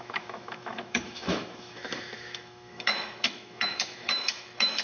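Steel gears in a Monarch 12CK lathe's gear train being moved by hand, meshing into engagement. Light metal clicks, then from about three seconds in a quick run of sharp, ringing metal clacks.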